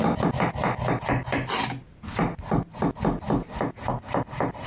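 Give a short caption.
A chef's knife chopping fresh coriander on a wooden cutting board in quick, even strokes.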